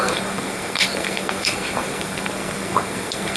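A few short, sharp clicks from a Manfrotto 234RC tilt head being handled, as its quick-release lock and plate are worked by hand; between the clicks it is near silence.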